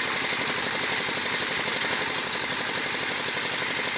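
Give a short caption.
A single-cylinder stationary diesel engine runs steadily at speed with a fast, even firing beat. It is driving the water pump that flushes mud up out of a well borehole during drilling.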